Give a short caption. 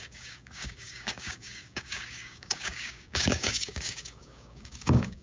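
Soft clicks of trading cards being handled.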